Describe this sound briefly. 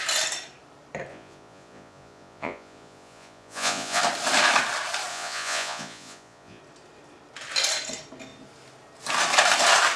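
Ice cubes being grabbed by hand from a plastic bag and dropped into glasses: the bag rustles and the ice clatters against the glass in four bursts, with a couple of single clinks between.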